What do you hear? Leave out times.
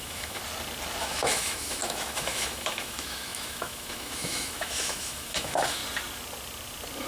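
Hand saddle-stitching of a leather holster with two needles.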